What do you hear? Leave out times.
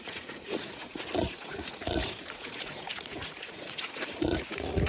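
Kunekune pigs grunting.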